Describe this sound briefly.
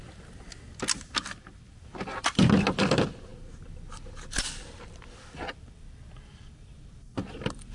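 Metallic clicks and clacks of a 300 Blackout AR-style rifle being worked by hand to clear a failure to feed.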